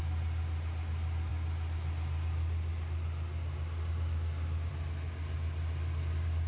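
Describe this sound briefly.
Steady loud low drone of ship engine-room machinery, heard from inside the cylinder liner of a main engine that is stopped for overhaul.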